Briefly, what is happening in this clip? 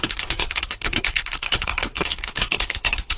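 Continuous typing on a Redragon K656 Garen Pro mechanical keyboard with Redragon Purple tactile switches and Top DS keycaps: a steady run of rapid keystroke clacks.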